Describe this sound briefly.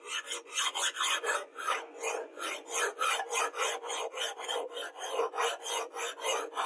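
Flat hand file rasping back and forth over a steel knife blade cut from a tractor disc plough, in quick, even strokes, shaping and smoothing the blade.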